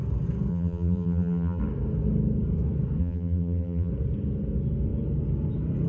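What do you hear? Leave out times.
Racing powerboat engines running at high speed on the water: a deep, steady rumble.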